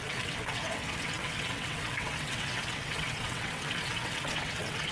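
Salmon fillet searing in hot oil in a nonstick frying pan: a steady sizzle with scattered small pops of spattering oil.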